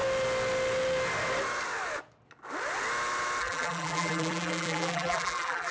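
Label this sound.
chainsaw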